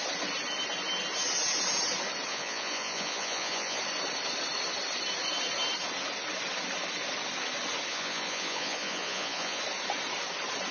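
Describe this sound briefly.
Small forest stream running steadily over rocks, with a few short high chirps now and then.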